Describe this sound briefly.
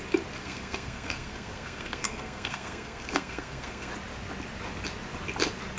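Close-miked mouth sounds of a man chewing crispy deep-fried pork belly (lechon kawali) and rice, with scattered wet clicks and smacks.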